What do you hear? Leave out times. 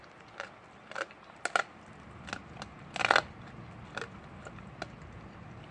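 Blue Bay Shepherd crunching the raw bones of a rabbit's rib cage: a string of sharp, irregular cracks.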